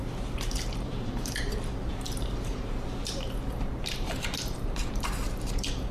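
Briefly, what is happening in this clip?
Close-up eating sounds: chewing with irregular wet mouth clicks, while chopsticks pick food from a plastic convenience-store lunchbox tray.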